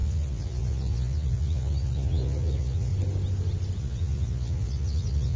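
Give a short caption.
Outdoor ambience: a steady low rumble with faint bird chirps over it.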